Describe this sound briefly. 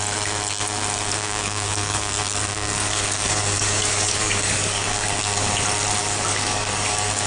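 Water trickling from a miniature nativity-scene fountain into its small pebbled pond, over a steady low hum.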